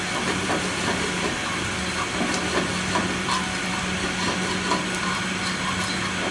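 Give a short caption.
Chopped garlic sizzling in hot oil in a frying pan, with a fork clicking and scraping against the pan as it is stirred now and then.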